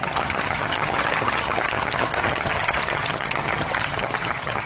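Crowd applauding: many people clapping at once, starting suddenly and thinning a little near the end.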